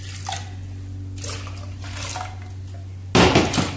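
Cold water pouring from a plastic bottle into a steel pot of whisked curd. After faint handling noises, a sudden splashing rush comes about three seconds in as the stream hits the pot, then settles quickly.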